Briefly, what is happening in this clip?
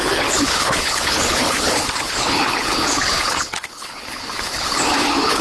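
Shallow stream water running steadily.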